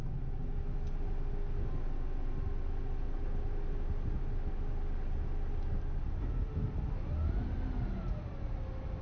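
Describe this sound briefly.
Isuzu front-lift rubbish truck running under hydraulic load as its forks lift a bin over the cab: a steady engine rumble with a pump whine that rises and falls in pitch several times as the joystick is worked.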